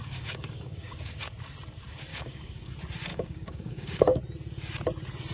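Kitchen knife slicing small green limes, with short sharp cuts about once a second, the loudest just past the middle. A steady low hum runs underneath.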